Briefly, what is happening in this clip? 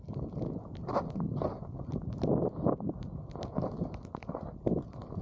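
Skis sliding and turning through deep powder snow, a rough rushing noise that swells and fades with each turn, mixed with wind buffeting the camera microphone.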